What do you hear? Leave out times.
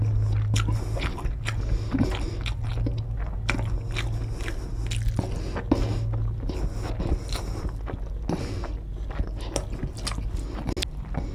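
Close-miked chewing of rice and egg curry eaten by hand: many small wet smacks and clicks of the mouth.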